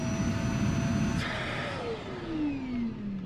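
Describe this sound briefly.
Kenmore Progressive 21614 canister vacuum's suction motor on its first test run after reassembly.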